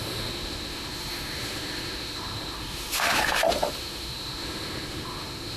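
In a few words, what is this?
water splash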